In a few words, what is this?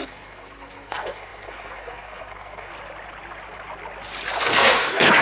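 water splash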